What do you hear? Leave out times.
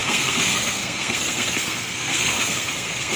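Babaranjang coal train's hopper wagons rolling steadily across a concrete railway bridge.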